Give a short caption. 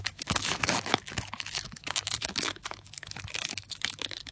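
Pokémon trading-card booster pack's foil wrapper being handled and torn open by hand, with a dense, irregular crinkling and crackling that goes on almost without a break.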